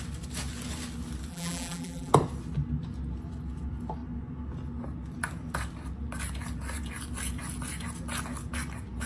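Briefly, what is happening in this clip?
Flour-and-water sourdough starter being mixed by hand in bowls: repeated scraping, rubbing and soft clicks against the bowls.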